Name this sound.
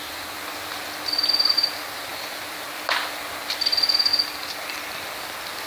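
animal call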